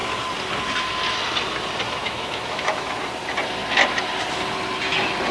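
Light clicks and taps of hands working a metal cover plate fitted over a steel boat's cabin window, the clearest tap about four seconds in, over a steady background hum.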